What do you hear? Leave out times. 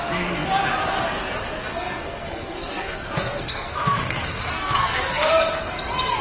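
A basketball being dribbled on a hardwood gym floor.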